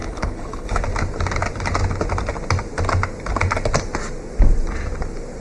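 Typing on a computer keyboard: a quick run of keystroke clicks, then one heavier key press near the end as the search is entered.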